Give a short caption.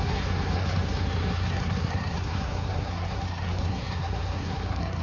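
Diesel engine of a New Holland D95B XLT crawler dozer idling steadily, a low, even hum.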